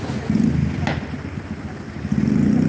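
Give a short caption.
Heavy rain pouring down on a busy street, with motorcycle engines running past on the wet road.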